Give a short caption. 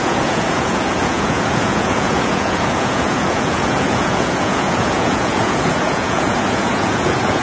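Swollen, muddy river rushing over rapids below a bridge: a steady, unbroken rush of fast water, the river still running high after flooding.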